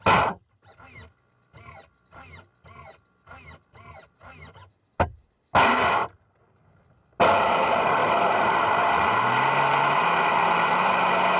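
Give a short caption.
Onboard sound of an RC superboat. After a few loud knocks and a run of short, evenly spaced pulses.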